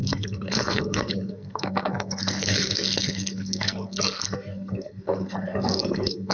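Close-miked eating: a person chewing and biting with loud wet smacks and sharp mouth clicks throughout, some crunch among them. A faint steady low hum runs underneath.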